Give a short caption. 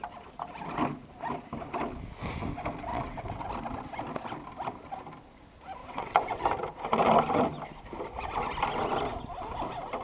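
Axial SCX10 RC rock crawler's electric motor and gearbox whining in short, irregular throttle bursts as it climbs rock, with clicks and scrapes of the tyres and chassis on the stone.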